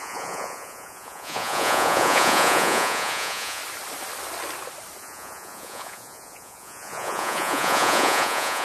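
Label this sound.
sea waves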